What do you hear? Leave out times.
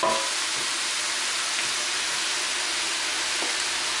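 Vegetables sizzling steadily in a frying pan as rice is spooned on top.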